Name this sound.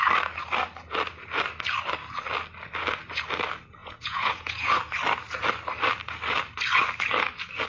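ice chewing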